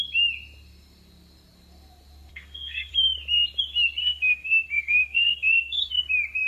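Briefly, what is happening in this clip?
Puff-throated babbler singing: a short two-note whistle.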